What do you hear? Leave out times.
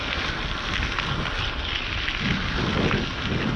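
Wind buffeting the microphone: a steady, uneven low rumble with scattered crackles.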